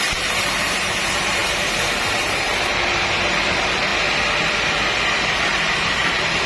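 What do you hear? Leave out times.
Vertical band sawmill running and sawing teak logs: a steady motor hum under a constant hiss from the band blade.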